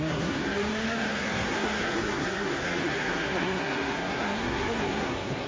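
Car engines at full throttle in a street race from a roll, heard from inside one of the cars: the engine pitch climbs, drops once about one and a half seconds in at a gear shift, then climbs again, over a steady rush of wind and road noise.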